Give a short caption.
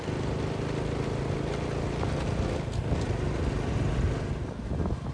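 Motorbike engine running while riding, with wind rumble on the microphone. The engine note shifts.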